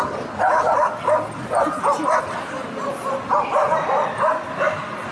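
A dog giving short yips and barks in quick runs, with a brief pause midway, over the steady murmur of a crowd.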